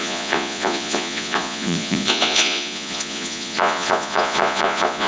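Onions frying and sizzling in a pan, stirred with a utensil that clicks and scrapes against the pan. A quick run of knocks starts about three and a half seconds in.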